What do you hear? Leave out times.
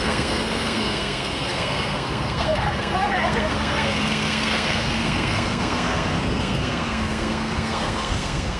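Steady low rumble of road traffic from a nearby multi-lane road, with scattered voices of people around.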